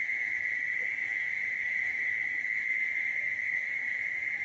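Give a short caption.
Insects chirring at night in a steady, unbroken high-pitched drone.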